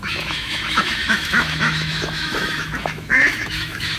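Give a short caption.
Domestic ducks quacking and honking in quick runs of short calls.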